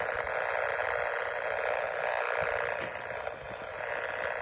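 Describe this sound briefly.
Powerline interference heard through a radio receiver's speaker on the 2-meter band: a steady, raspy static buzz whose strength swells and dips a little as the Yagi antenna is swung around. It is the noise from power-pole hardware that is not behaving well.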